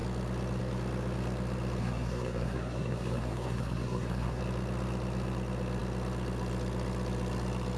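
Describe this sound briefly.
1958 Massey Ferguson 35's four-cylinder engine running steadily under load as the tractor pulls a cultivator across the field.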